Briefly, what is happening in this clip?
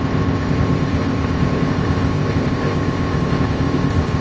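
Cabin noise inside an Airbus A350-900 taxiing, its Rolls-Royce Trent XWB engines at idle: a steady low rumble and hiss with a faint steady whine.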